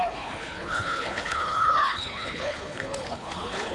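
Several voices shouting and calling over one another in the open air, with no clear words, loudest about two seconds in.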